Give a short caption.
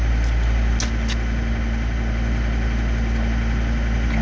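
John Deere skid steer's diesel engine idling steadily.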